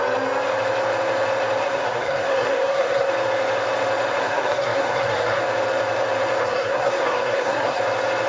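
Warco VMC milling machine's spindle running, its pitch still rising just after the start as it finishes spinning up, then holding a steady whine.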